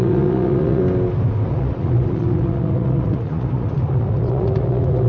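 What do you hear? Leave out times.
Engine and road noise inside the cabin of a tuned VW Golf 6 GTI at motorway speed.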